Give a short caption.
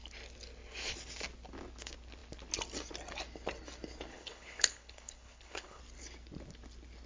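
Close-miked chewing and biting on sauced peanut-butter-and-jam chicken wings: irregular wet mouth clicks and crunches as meat is gnawed off the bone.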